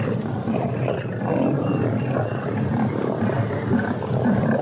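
Several lions growling and snarling continuously as they squabble over a carcass while feeding.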